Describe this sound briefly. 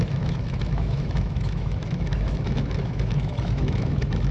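Road bicycle riding at speed: steady wind rumble on the camera microphone and tyre noise, with a dense, continuous crackling rattle.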